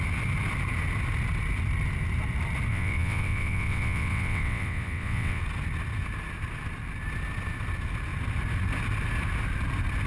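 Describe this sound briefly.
BMW F800GS parallel-twin motorcycle riding along a road, heavy wind rushing over the bike-mounted camera microphone.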